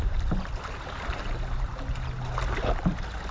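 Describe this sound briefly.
Small fishing boat sitting on the water: water lapping against the hull with a low steady rumble, and scattered light knocks against the boat.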